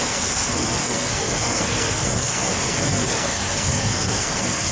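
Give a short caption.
Steady rain falling in an even hiss.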